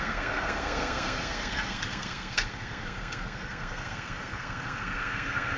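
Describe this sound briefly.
Steady road and engine noise of a moving car.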